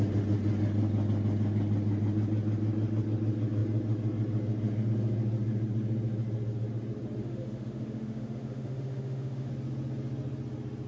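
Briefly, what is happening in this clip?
Chevrolet C10's carburetted V8 idling steadily just after a cold start, the exhaust note pulsing evenly.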